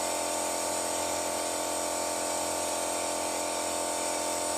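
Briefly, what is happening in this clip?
Toyota Yaris four-cylinder engine running at a steady speed with an unchanging hum and hiss while engine-cleaning fluid is drawn into its intake.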